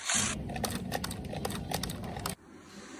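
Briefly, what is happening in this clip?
Rubbing, scraping and rustling from handling the RC car's box and its packaging.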